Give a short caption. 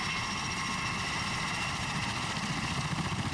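Bell Boeing MV-22 Osprey tiltrotor taxiing with its nacelles upright and proprotors turning. The steady whine of its two Rolls-Royce T406 turboshaft engines sits over a low rotor beat.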